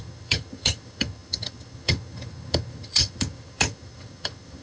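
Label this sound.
packaging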